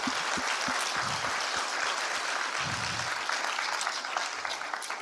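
Audience applauding, fading toward the end.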